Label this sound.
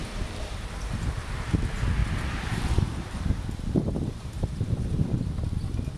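wind noise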